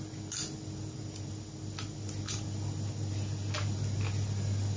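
About half a dozen short, sharp clicks, the loudest about half a second in, over a steady low hum.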